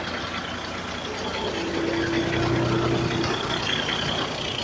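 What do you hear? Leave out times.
A tractor engine runs, driving a homemade potato harvester's welded steel-rod chain conveyor through its PTO shaft and gearbox, with the conveyor chain clattering.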